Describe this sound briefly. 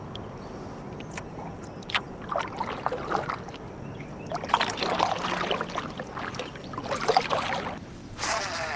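Kayak paddle strokes: the blades dipping into the water.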